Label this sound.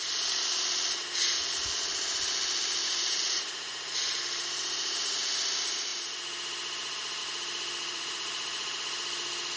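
belt grinder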